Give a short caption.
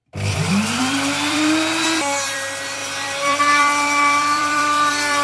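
Hand-held electric plunge router starting up with a quickly rising whine and cutting into wood, its pitch dipping and recovering as the bit loads in the cut.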